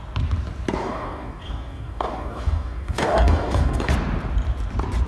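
Tennis ball impacts on an indoor court: a handful of sharp knocks about a second apart, over a steady low rumble.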